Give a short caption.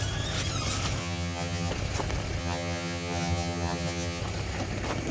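Pickup truck engine running low and steady while the truck backs a boat trailer down a launch ramp into the water.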